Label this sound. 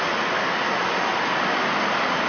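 traffic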